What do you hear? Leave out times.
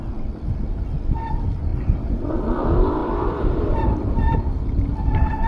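Wind buffeting the microphone of a chest-mounted camera on a moving BMX bike, a steady low rumble.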